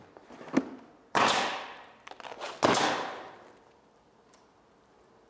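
Pneumatic roofing nailer firing twice, about a second and a half apart, driving nails through an asphalt shingle. Each shot is a sharp crack with a hiss trailing off over about a second, and a few lighter clicks and taps come before the shots.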